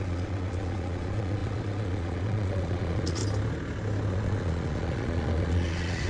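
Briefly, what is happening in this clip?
Tractor diesel engine running steadily.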